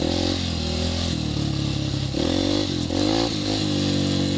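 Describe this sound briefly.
Dirt bike engine under load on a steep dirt hill climb.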